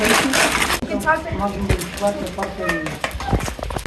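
Several people talking casually in the background, with laughter near the end. A short burst of noise comes in the first second.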